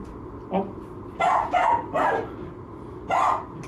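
A small dog barking: three short, sharp barks in quick succession around the middle, and one more near the end.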